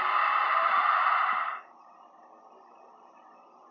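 A loud, breathy hiss from a person's voice, held for under two seconds and then cut off, followed by faint room noise.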